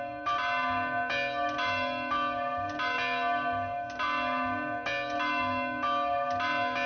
Rue de l'Église, Fontaine-Simon, France - Fontaine Simon- Église Notre Dame
Fontaine Simon (Eure et Loir)
Église Notre Dame
Tutti Mix
17 November 2019, 11:00